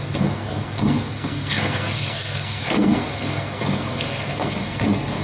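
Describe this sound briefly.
Oil sizzling under a flatbread frying on an iron tawa, with a metal spatula scraping the bread and knocking against the griddle several times.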